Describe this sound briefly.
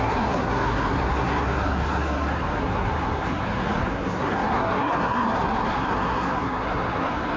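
Running sound of a Mitsubishi Fuso Aero Midi MK bus heard from inside the cabin: its six-cylinder diesel and road noise as it drives.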